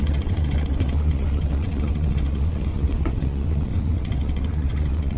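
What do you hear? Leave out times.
Airbus A380 cabin noise during the landing rollout on a wet runway: a steady, heavy rumble from the engines at idle reverse and the wheels on the runway, easing slightly as the aircraft brakes.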